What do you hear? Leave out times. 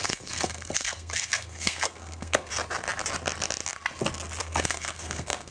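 Inflated latex modelling balloons (a clear 160 tied to brown and mocha 260s) being twisted and handled: a continuous crinkly rubbing of rubber against rubber and hands, with many small clicks and snaps as a pinch twist is made.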